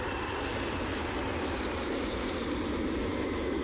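Steady airplane engine noise: an even rushing sound with a faint high whine through it.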